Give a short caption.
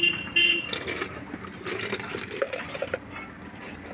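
Metal clinks and taps as car AC compressor clutch parts and tools are handled and set down on a stone slab.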